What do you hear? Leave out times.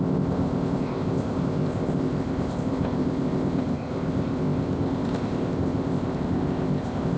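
Freight train cars rolling past: a steady, loud rumble and rattle of steel wheels on rail.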